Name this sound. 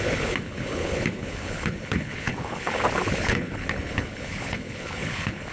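fireworks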